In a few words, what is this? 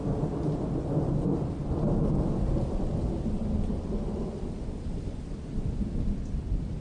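thunder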